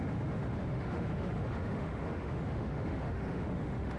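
Loud, steady low rumbling noise with no clear pitch, unchanged throughout.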